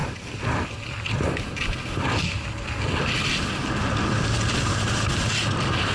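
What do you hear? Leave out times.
Skis scraping and hissing over hard-packed piste snow during a downhill run, with irregular bursts as the edges bite in turns.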